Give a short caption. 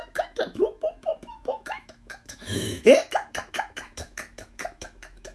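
A woman praying aloud in tongues.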